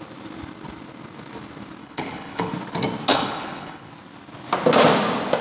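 Metal hand tools and copper tubing clinking and knocking on a workbench as they are handled: a few sharp clicks about two to three and a half seconds in, then a louder clatter around five seconds.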